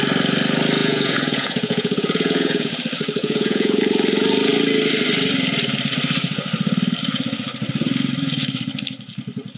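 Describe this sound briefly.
Small motorcycle engine running under way.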